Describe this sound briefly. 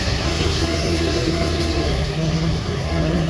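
Airbus A330-900's Rolls-Royce Trent 7000 turbofans running at taxi power as the airliner taxis close by.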